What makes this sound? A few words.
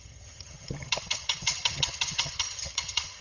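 airsoft gun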